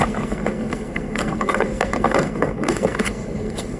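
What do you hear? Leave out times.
Clear plastic sushi box being opened by hand.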